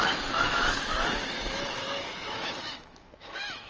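1/10-scale RC rock crawler's electric motor and geared drivetrain whining, the pitch rising and falling with the throttle as it climbs over rocks. About three seconds in the sound drops away, with one short rising whine in the lull.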